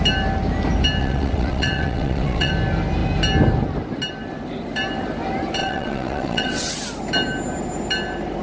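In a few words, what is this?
warning bell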